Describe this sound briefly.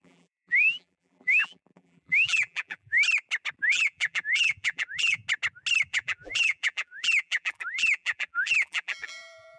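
Grey francolin calling.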